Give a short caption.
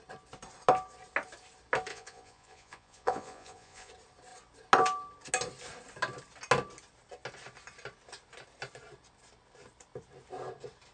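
Paper-covered tin can and tape roll being handled on a table: a series of irregular knocks and clicks, several with a short metallic ring, with softer rustling of tape and paper between them.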